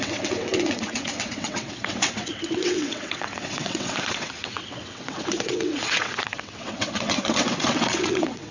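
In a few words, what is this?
pigeon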